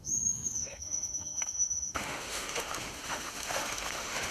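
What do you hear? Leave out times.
Two blasts on a gundog handler's whistle.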